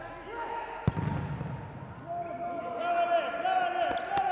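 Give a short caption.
A futsal ball kicked hard on an indoor court.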